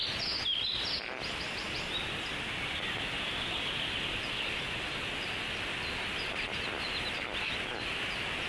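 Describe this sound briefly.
Forest ambience under a steady hiss.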